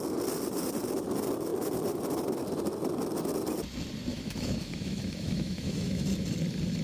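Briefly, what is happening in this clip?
Wind and road noise of a Zero SR electric motorcycle ridden at highway speed, wind buffeting the microphone.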